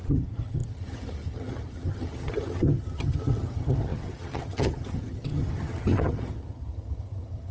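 Several scattered knocks and thumps, the loudest about three seconds in, from a hunter moving about and handling gear inside an enclosed wooden box blind. They stop a little after six seconds.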